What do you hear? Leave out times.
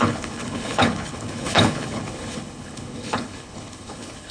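Scattered metallic clicks, knocks and clinks of Harley-Davidson Evolution engine parts being fitted onto the flywheel shaft on an engine stand, as a T-handle tool is threaded onto the shaft.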